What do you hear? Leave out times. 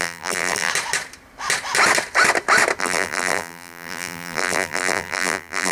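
Airsoft guns firing in rapid strings of sharp shots. The shots come in three volleys.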